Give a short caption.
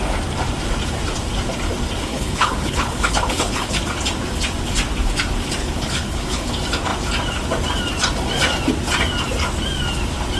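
Pigs eating from metal bowls: faint, irregular chewing clicks and smacks.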